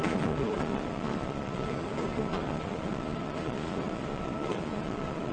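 Steady machinery hum with a thin high whine, overlaid by the crinkle of heavy paper bags and the clatter of plastic bottles being tipped into a plastic waste processor.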